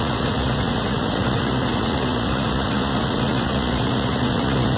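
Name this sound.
tube radio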